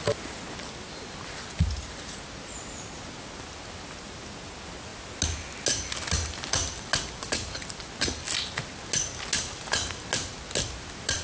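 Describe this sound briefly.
Two single wooden knocks.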